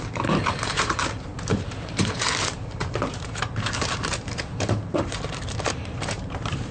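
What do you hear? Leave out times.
A trading-card hobby box being opened and its foil-wrapped card packs pulled out and stacked: irregular crinkling and tearing of wrappers, with scattered light taps of cardboard and packs on the table.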